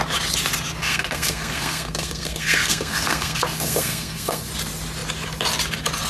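Pages of a large glossy photobook being turned by hand: soft paper swishes and small ticks, over a faint steady hum.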